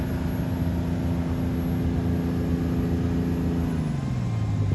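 Wakeboard tow boat's engine running steadily under way over rushing water, then throttled back about four seconds in, its pitch falling and settling lower, as the rider falls.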